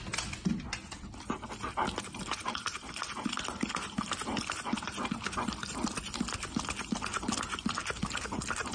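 A dog's claws clicking on a wooden floor as it walks up, then the dog licking at a small cup held out to it: a quick run of short wet licks, several a second, that goes on to the end.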